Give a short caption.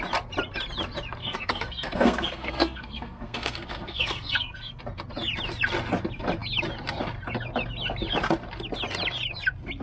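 Young Rhode Island Red chickens calling with many short, high, falling peeps and clucks while pecking at a plastic bottle feeder, their beaks tapping it sharply over and over.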